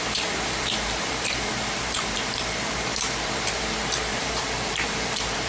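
A person chewing a spoonful of rice, with faint short clicks of the mouth and spoon every half second or so over a low steady hum.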